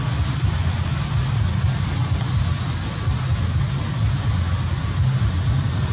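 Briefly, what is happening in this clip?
Steady, high-pitched insect chorus, a continuous drone of several tones, with a low rumble underneath.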